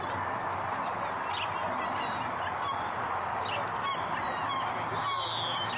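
Ducks' short, thin whistled calls every second or two over a steady low background hum, with a longer falling whistle about four and a half seconds in.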